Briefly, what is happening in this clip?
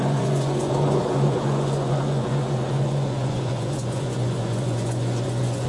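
Late model stock car's V8 engine running steadily at low speed on a tyre-warming run.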